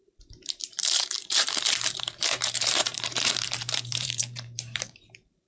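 Foil wrapper of a trading card pack being torn open and crinkled in the hands, a dense irregular crackling lasting about four seconds.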